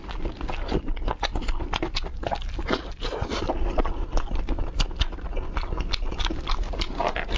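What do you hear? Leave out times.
Close-miked eating of seasoned fried pork belly: continuous crunching, biting and wet chewing with dense, irregular crackles, picked up by a lapel microphone near the mouth.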